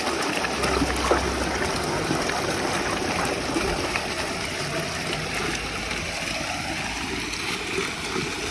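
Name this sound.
running water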